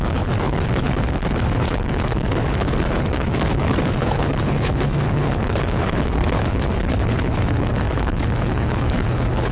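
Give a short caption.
Motorcycle engine pulling away, its pitch rising.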